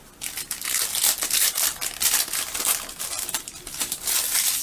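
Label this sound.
foil wrapper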